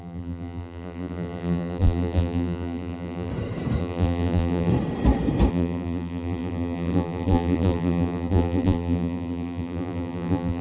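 JR East E231-1000 / E233-3000 electric commuter train passing over a level crossing. Its running noise builds from about half a second in, and the wheels clack in quick pairs over the rail joints as each bogie goes by. The crossing's warning bell rings steadily underneath.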